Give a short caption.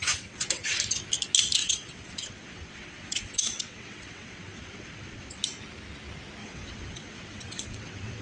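Small metal hand tools clinking and clicking while a handlebar hex bolt is being got at.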